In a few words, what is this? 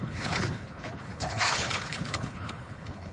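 wind noise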